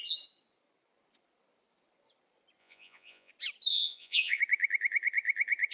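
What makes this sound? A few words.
bird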